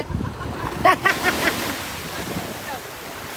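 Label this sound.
ocean waves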